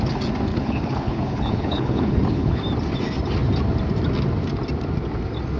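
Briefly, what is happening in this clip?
Bulldozer's diesel engine running steadily, with continual rattling and clanking of metal and rock and short high squeaks now and then.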